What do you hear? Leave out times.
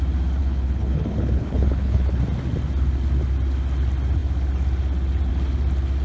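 A boat engine running with a steady low drone.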